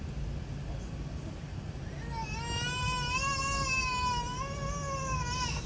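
Steady low airliner cabin noise, with an infant crying in one long, slightly wavering wail from about two seconds in that stops just before the end.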